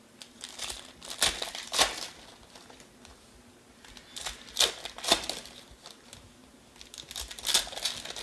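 Shiny foil trading-card pack wrappers of 2019 Panini Elite Extra Edition being handled and torn open. The crinkling and tearing comes in three bouts.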